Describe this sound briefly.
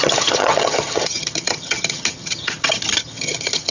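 Soft gym chalk blocks being crushed and crumbled by hand and cut with a knife: dry, crunchy crumbling with many sharp crackles, in uneven clusters.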